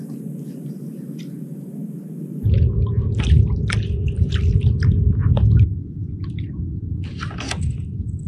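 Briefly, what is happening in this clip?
Water lapping against a kayak hull, with scattered light clicks and knocks as the fishing rod and paddle are handled.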